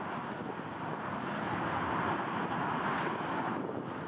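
Jet engine noise from a Boeing 747 moving along the runway: a steady rushing roar that swells a little after the first second or so.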